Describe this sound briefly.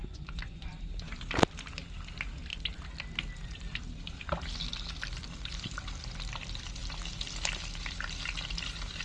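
An egg frying in a pan.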